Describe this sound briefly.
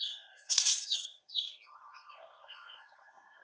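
Newly hatched chicks peeping in a brooder: many short, high, falling peeps.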